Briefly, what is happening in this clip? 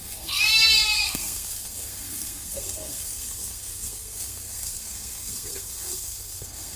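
A goat bleating.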